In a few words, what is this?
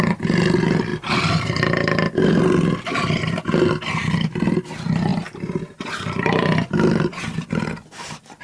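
big cat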